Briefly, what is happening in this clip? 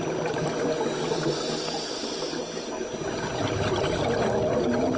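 Scuba regulator breathing heard underwater.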